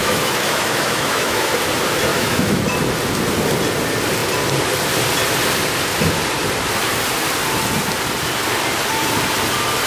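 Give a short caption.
Torrential wind-driven rain pouring down in a severe thunderstorm, a steady heavy hiss of downpour. Wind chimes ring faintly now and then.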